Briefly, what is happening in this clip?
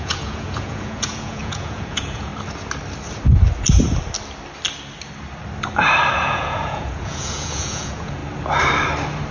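Close-up eating sounds: small wet mouth clicks while chewing fried egg.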